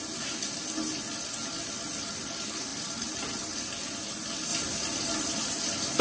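Kitchen faucet running hot water in a steady stream. A single sharp knock sounds near the end.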